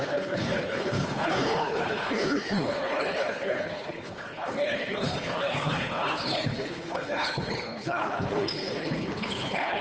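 A basketball bouncing on a gym floor at irregular intervals during live play, under indistinct shouts and calls from players and spectators, echoing in a large sports hall.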